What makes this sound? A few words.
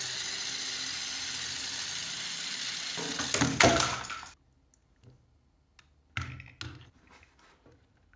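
toy car motor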